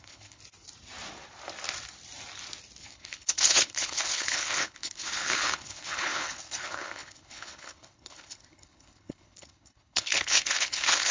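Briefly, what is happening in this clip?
Dry soap chips and shavings coated in starch crunching and crackling as bare hands squeeze and grind them.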